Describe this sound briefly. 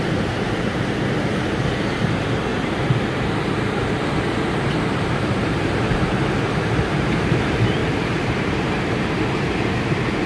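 Steady rush of floodwater streaming through a flooded town street, an unbroken wash of noise.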